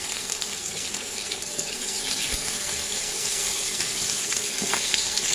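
Sliced onion and crushed garlic sizzling in hot oil in a nonstick pan, the first stage of a tempering (baghar), stirred with a plastic spatula that gives a few light taps. The sizzle eases a little near the end.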